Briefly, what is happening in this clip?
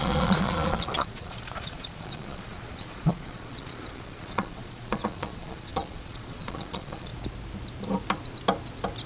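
Baby bantam chicks peeping.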